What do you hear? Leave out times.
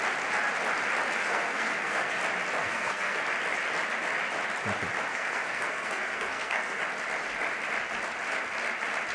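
Audience applauding.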